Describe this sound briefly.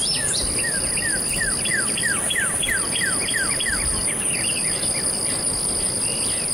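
Chorus of insects.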